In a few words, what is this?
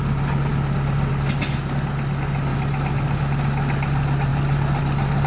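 boat engine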